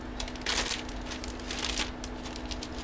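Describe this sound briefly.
Plastic packaging crinkling and rustling in irregular bursts as a boxed item is unwrapped, over a faint steady hum.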